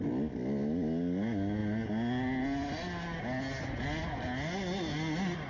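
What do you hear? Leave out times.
Two-stroke dirt bike engine under riding load, its pitch climbing and dropping again and again as the throttle opens and shuts and the bike shifts gears.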